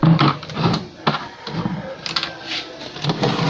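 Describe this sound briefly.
Irregular clicks, knocks and rattles of a CRT television's chassis and plastic cabinet being handled on a workbench.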